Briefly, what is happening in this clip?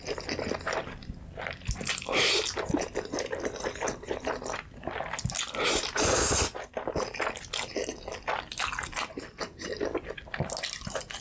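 Close-miked eating sounds: noodles in black-bean sauce slurped loudly from chopsticks.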